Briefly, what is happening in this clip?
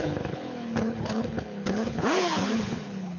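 Turbocharged VR6 engine of a VW Golf idling steadily with the bonnet open.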